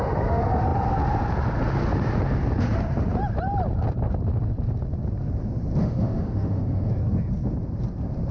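Roller coaster ridden and recorded on board, most likely Expedition Everest: a steady low rumble from the running train with wind buffeting the microphone. A rider gives a short vocal whoop about three and a half seconds in.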